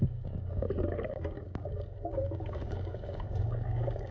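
Underwater sound picked up by a camera in its waterproof housing: a steady low hum with muffled gurgling and warbling, and scattered sharp clicks.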